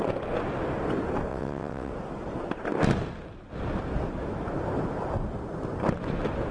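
Deep rumbling of heavy explosions from helicopter-dropped naval mines. A sharp blast about three seconds in is followed by a brief dip in level, and a smaller crack comes about six seconds in.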